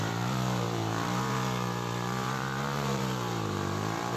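Dirt bike engine revving up and down under load as the bike is worked up a deep muddy rut, its pitch rising and falling several times.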